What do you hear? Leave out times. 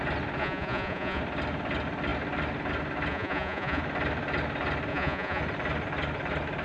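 A Farmtrac tractor's diesel engine runs steadily, with an even chugging rhythm, while it works the hydraulic front loader.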